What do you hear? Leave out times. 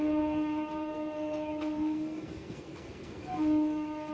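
Electric local train's horn sounding four long blasts on one steady pitch.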